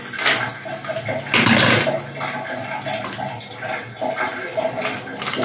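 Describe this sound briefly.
Clicks, taps and scraping of hard plastic valve parts and a metal screwdriver being handled while a Viega flush-tank float valve is taken apart for cleaning.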